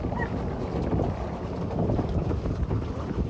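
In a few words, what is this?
wind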